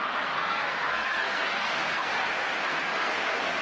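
Studio audience laughing and applauding, a steady sustained wave of laughter and clapping.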